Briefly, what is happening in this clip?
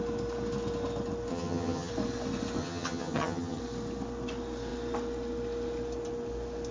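Percolated coffee pouring slowly from a stainless percolator's spout through a mesh strainer into a ceramic mug, a soft trickle under a steady hum.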